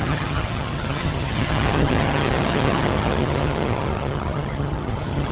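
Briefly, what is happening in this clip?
Sea surf breaking and washing against a rocky shore, rising and falling in swells, with wind rumbling on the microphone.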